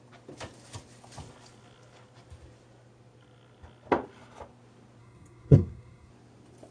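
Light rustling of small plastic bags and handling, then two knocks as bagged herb pots are set down on a windowsill, the second knock the louder and deeper.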